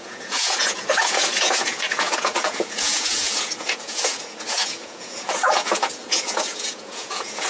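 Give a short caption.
Cut-down plastic catch buckets and an oil container being shuffled and scraped across a concrete floor to swap them under the draining transmission: irregular scuffs, knocks and rustles.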